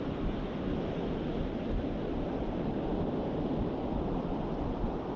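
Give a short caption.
Steady wind rumbling on the microphone over the wash of surf breaking on the shore.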